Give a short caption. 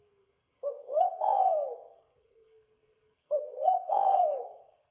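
Spotted dove (tekukur) cooing.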